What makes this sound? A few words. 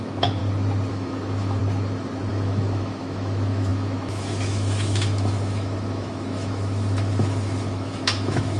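induction hob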